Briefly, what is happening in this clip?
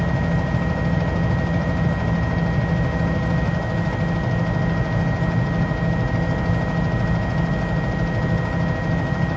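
Helicopter running steadily, heard from aboard: a low, rapid rotor beat with engine noise and a steady high whine.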